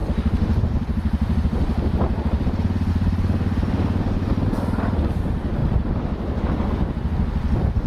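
Motorcycle engine running at low speed, a rapid, steady pulsing beat, with a mixed hum of road and traffic noise.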